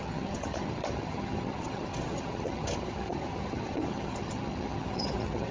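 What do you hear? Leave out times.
Steady background hiss with a faint hum, broken by several light clicks and taps scattered irregularly through it.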